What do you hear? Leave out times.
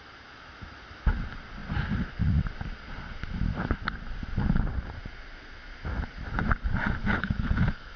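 Seawater splashing and sloshing around a tandem sea kayak being paddled through a sea cave.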